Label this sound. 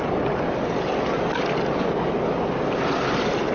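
water waves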